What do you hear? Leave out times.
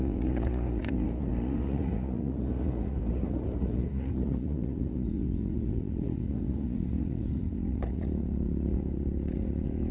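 Honda 450 motocross bike's single-cylinder four-stroke engine under race load.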